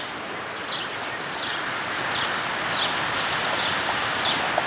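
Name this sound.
bird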